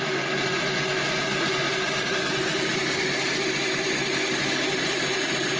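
Makerbot Replicator 3D printer running mid-print: a steady whirring hiss with a constant low hum from its cooling fans and the motors moving the print head.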